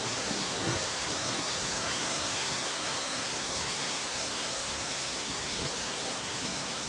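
Steady hiss with an uneven low rumble underneath.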